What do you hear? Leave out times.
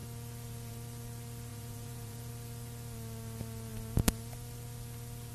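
Steady electrical hum and hiss from a blank stretch of cassette tape between sides.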